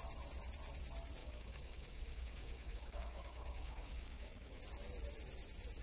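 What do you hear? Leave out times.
Crickets chirping: a dense, fast-pulsing, high-pitched trill that goes on steadily without a break.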